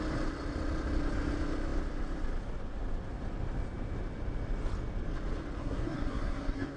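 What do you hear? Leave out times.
Yamaha MT-15's single-cylinder engine running steadily at riding speed, under heavy wind rush on the helmet microphone.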